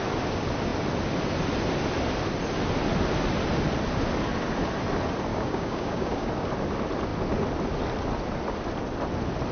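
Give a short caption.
Storm ambience.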